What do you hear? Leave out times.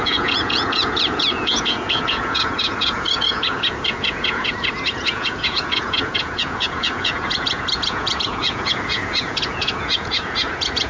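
Eurasian reed warbler singing.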